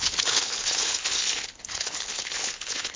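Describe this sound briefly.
Sheets of greaseproof baking paper crinkling and rustling as they are folded and pressed down by hand over loose tobacco in a wooden box.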